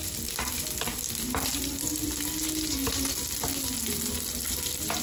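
Diced leftover pork sizzling and crackling in hot oil in a nonstick frying pan while a wooden spatula stirs it, clicking against the pan several times.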